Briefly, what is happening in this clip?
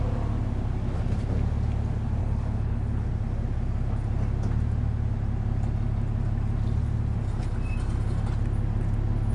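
A motor vehicle's engine idling: a steady low rumble.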